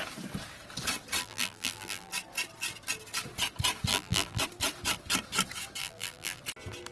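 A knife blade scraping the salted skin of a raw fish in a stainless steel bowl, in quick even strokes, about five a second. The scraping stops abruptly near the end.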